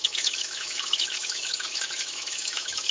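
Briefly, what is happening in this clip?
Aquarium water trickling and bubbling steadily, a dense high patter of small splashes with no breaks.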